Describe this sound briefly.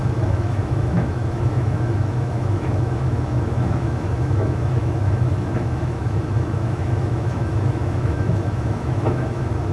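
Arçelik 3886KT heat-pump tumble dryer with inverter motor running mid-cycle: a steady low hum as the drum turns, with laundry tumbling and a few faint knocks.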